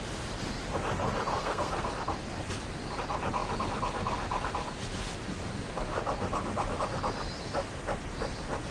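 Fine nib of a Montegrappa Fortuna Mosaico fountain pen scratching across notebook paper in three bursts of quick back-and-forth test strokes, with lighter ticks of the nib between them. The nib writes smoothly but with a slightly scratchy (kari-kari) feel.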